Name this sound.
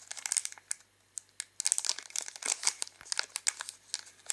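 plastic wrapper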